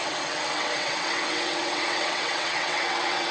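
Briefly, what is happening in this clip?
Air India Boeing 747-400's four turbofan engines running at low power while taxiing: a steady jet whine with several held tones.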